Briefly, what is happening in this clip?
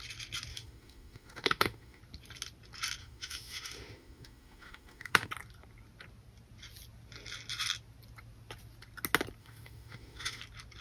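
A cat crunching dry kibble: quiet, irregular bursts of chewing, with a sharper click now and then.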